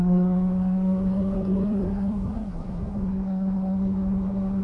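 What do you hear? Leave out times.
Nissan R33 GT-R's RB26 twin-turbo straight-six running through a Tomei titanium exhaust while the car is driven, holding a steady drone with a few steps in pitch.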